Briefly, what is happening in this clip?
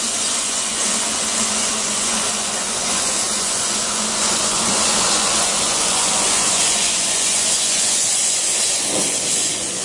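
BR Standard Class 9F 2-10-0 steam locomotive blowing steam from its open cylinder drain cocks: a steady loud hiss.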